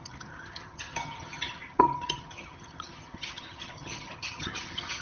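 Metal spoon clinking against a ceramic soup bowl while eating: one sharp clink about two seconds in that rings briefly, and a few fainter clicks around it.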